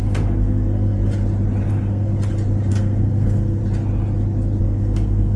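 A steady low electrical-sounding hum, with faint scattered small clicks from fishing line and a hook being handled while a knot is tied.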